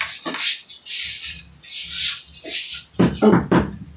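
Soft rustling, then a quick run of sharp knocks near the end as a bamboo pole is pulled down from overhead and bumps against things.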